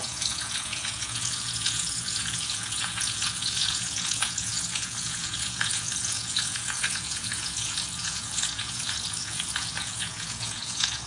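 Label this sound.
pouring drink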